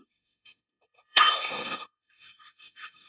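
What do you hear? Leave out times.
Steel ladle scraping and clinking against the cooking pan and the serving plate as cooked pasta is spooned out.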